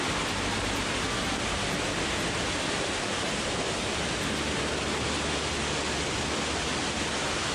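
Tad Yuang waterfall's falling water making a steady, even rush.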